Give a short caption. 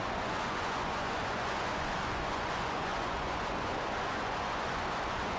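Wind rush and the buzz of the F27C Striker's electric motor and pusher propeller, picked up by the plane's onboard camera, loud and near distortion.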